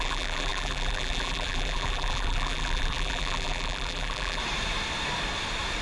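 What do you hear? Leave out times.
Steady rush of river water, with wind rumbling on the microphone.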